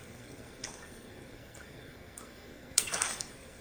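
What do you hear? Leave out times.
Small water balloons popped one after another with a pin.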